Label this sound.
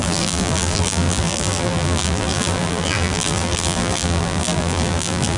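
chicken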